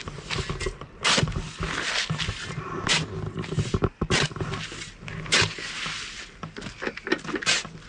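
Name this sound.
knocking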